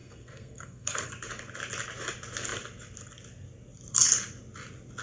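Kettle-cooked potato chips being eaten: crunching and crackling from about a second in, then one short, loud crunch of a bite a little after three and a half seconds in.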